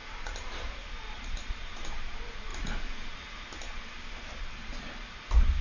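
Computer mouse clicks, several short sharp clicks with some in quick pairs. Near the end a low rumble sets in.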